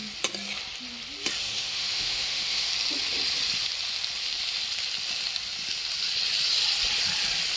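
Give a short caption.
Potatoes, tomatoes and small dried fish sizzling in a metal kadai, with a metal spatula stirring and scraping against the pan.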